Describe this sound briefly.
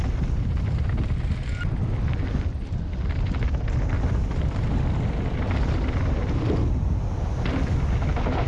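Wind buffeting the microphone of an action camera on a mountain bike descending a dirt trail, a steady low rumble with the knocks and rattle of the bike over bumps.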